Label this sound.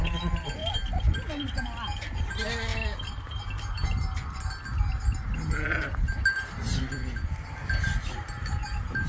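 goat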